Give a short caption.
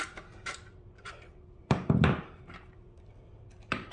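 Small clicks and scrapes of a hand screwdriver backing out a little screw from a plastic motorcycle belly pan.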